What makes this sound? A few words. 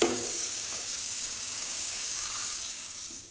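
water tap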